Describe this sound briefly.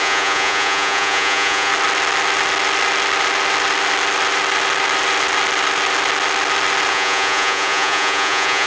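RC model plane's motor and propeller running steadily at a constant cruise setting, a few steady tones over an even rush of hiss, heard from on board.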